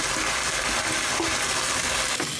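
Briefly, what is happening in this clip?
Chicken strips and freshly added chopped onion sizzling steadily in a hot nonstick frying pan, the chicken's released water almost cooked off. A silicone spatula stirs through them, with a few light taps and scrapes against the pan.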